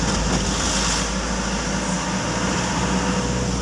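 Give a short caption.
Car engine and road noise heard from inside the cabin while driving.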